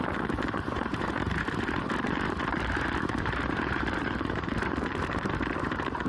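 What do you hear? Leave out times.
Steady rush of wind and tyre-on-road noise on the microphone of a camera carried on a moving road bicycle.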